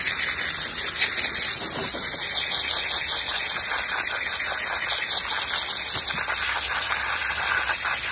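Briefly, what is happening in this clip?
Pressure washer jet spraying steadily, blasting mud off a cast-aluminum anthill and spattering it across a plastic folding table: a continuous loud hiss of water.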